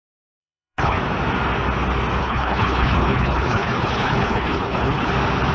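Dead silence for about a second and a half, then steady outdoor background noise: an even rushing sound with a low rumble underneath that keeps on unchanged.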